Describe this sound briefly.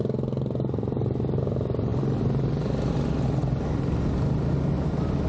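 Small motor scooter's engine running steadily while it is ridden along a road, a low drone with a rushing wind and road noise over it.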